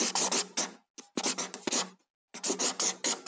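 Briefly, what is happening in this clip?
Felt-tip marker scribbling on paper in quick, short strokes, coming in clusters with brief silences between them.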